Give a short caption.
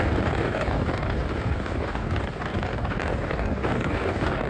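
Steady wind rushing over the microphone of a moving motorcycle ride, with a low road and vehicle rumble underneath.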